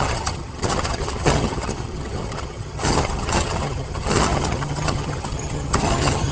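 Excavator demolishing an old brick building: irregular crashes and crunching of breaking wood and brick over a steady low hum.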